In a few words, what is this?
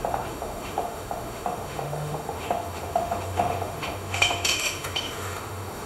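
ratchet wrench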